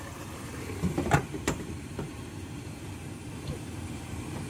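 Glass pot lid knocking onto a cooking pot, two sharp clinks about one and a half seconds in, over a steady low rumble.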